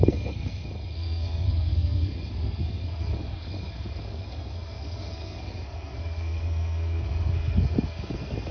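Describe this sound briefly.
Diesel engines of heavy construction machinery running with a steady low drone.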